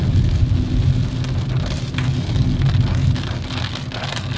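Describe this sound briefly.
Volkswagen Vento's 1.2 TSI four-cylinder petrol engine and tyres on the move.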